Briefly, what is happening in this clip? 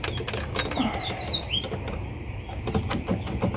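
Irregular light clicks and taps of hands handling wires and the plastic battery case of a cordless mower's lead-acid battery pack.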